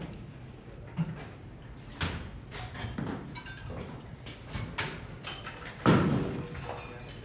Soundscapes > Indoors
Gym machines and weights
This was recorded with an iPhone 14 Pro Recorded at the gym. Lots of sounds of machines and weights dropping, sounds like a warehouse or harbor.
loud, metallic, annoying